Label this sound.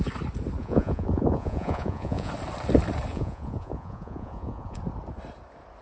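wind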